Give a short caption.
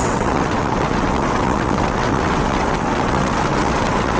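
Indian Railways express train running at speed, heard from on board as a loud, steady rumble and rush of noise.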